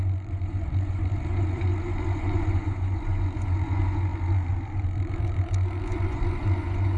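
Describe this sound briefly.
Rolling noise from a mountain bike: the fat knobby tyre humming on asphalt, its pitch rising and falling with speed, over a steady low rumble of wind on the action camera's microphone.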